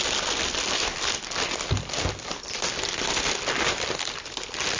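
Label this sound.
plastic bag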